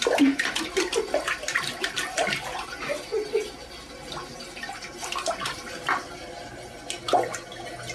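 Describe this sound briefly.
Water in a toilet bowl splashing in irregular spells as a Bengal kitten paws and slaps at it, while the bowl is swirling from a flush.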